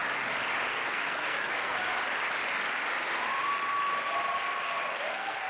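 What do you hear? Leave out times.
Audience applauding steadily, with a few brief calls rising over the clapping.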